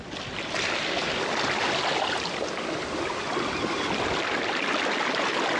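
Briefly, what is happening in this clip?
Sea water rushing and splashing along a sailboat's hull as it sails through rough waves, with wind buffeting the microphone. The noise swells and falls in surges.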